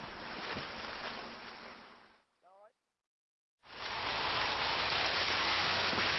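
Steady rustle of wind through tall maize leaves, faint for about three seconds, then a silent gap of about a second and a half, then louder and steady.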